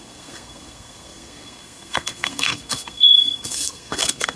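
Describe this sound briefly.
Paper banknotes being handled: a cluster of short crackles, rustles and a brief slide as the notes are put down and picked up.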